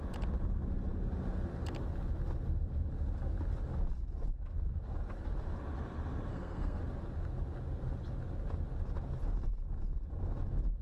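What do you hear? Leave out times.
Car driving on a rain-soaked road, heard from inside the cabin.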